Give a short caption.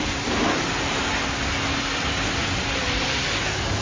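Steady hiss of a self-serve car wash's pressure wand spraying water.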